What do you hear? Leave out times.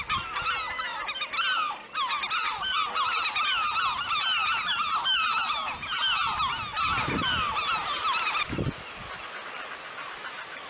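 A seabird colony calling.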